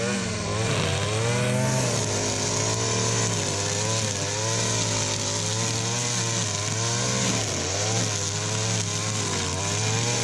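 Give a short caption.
Gas-powered string trimmer running at high throttle, its engine pitch rising and falling as the line cuts through thick grass and weeds.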